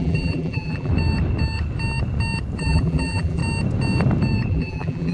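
Paragliding variometer beeping evenly, about three beeps a second at a steady pitch: the climb tone of the glider going up in weak lift. Wind rushes on the microphone underneath.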